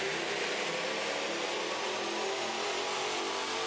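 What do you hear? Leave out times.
Jeep Grand Cherokee SRT8's 6.1-litre Hemi V8 pulling under load on a chassis dynamometer.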